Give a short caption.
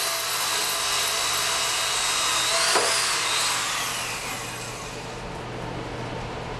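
Cordless drill boring into the steel frame of a wheelchair base.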